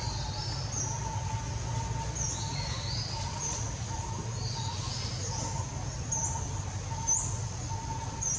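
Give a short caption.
Birds chirping in trees.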